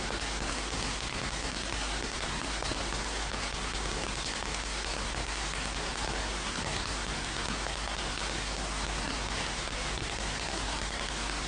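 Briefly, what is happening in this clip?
Steady static hiss with irregular faint crackling clicks and a low, constant mains hum: the noise of the recording's own signal, with no bird calls standing out.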